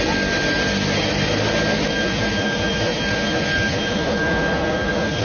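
Dyson V11 Extra cordless stick vacuum switched on and running steadily over carpet while picking up spilled ground coffee: a high, constant motor whine over a rush of airflow.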